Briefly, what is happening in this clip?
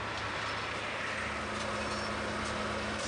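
Rail maintenance machinery running: a steady diesel engine hum.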